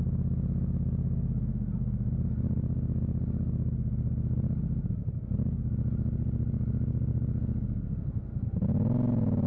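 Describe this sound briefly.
Triumph 1200 cc parallel-twin motorcycle engine running steadily at low revs, its note dipping and swelling as the throttle is worked at low speed.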